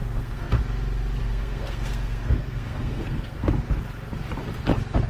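A fishing boat's onboard engine running with a steady low drone. Over it come several knocks and thumps as crew handle fish and gear on the wooden deck, the loudest near the end.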